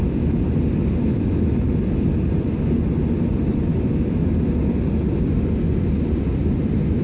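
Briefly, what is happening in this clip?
Steady cabin noise of an Airbus A320 jet airliner in flight, heard inside the cabin at a window seat: an even, deep rush of engine and airflow noise that does not change.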